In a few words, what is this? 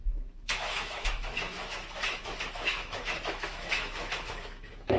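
shaker bottle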